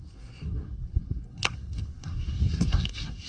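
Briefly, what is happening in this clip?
Water slapping against a small outrigger boat's hull at sea, with wind buffeting the microphone as an uneven low rumble.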